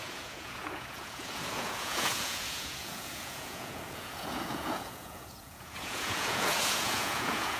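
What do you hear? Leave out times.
Small, calm waves washing up and draining back on the sand at the water's edge.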